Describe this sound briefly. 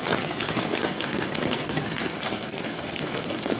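Crowd of people running.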